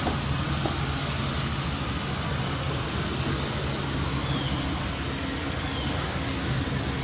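Steady high-pitched insect chorus, with a low hum underneath.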